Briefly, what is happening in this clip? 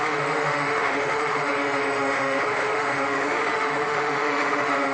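Octocopter's eight electric motors and propellers running in flight: a steady, many-toned buzzing hum whose pitch wavers slightly up and down.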